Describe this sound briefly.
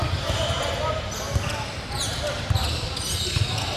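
A basketball being dribbled on a hardwood gym floor during a game, with indistinct voices of players and spectators, all echoing in a large hall.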